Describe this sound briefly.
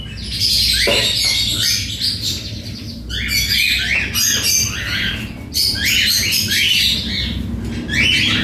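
A colony flock of about a hundred cockatiels chirping and squawking, many short calls overlapping without pause.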